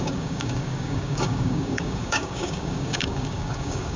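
A few scattered sharp clicks and knocks from handling an opened beehive and bee smoker, the loudest about halfway through.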